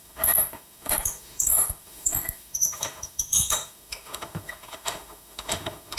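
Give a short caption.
Hand ratchet working loose the mounting bolt of a motorcycle frame slider.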